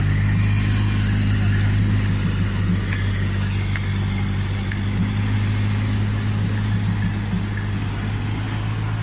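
A steady low engine hum, with faint voices of people passing.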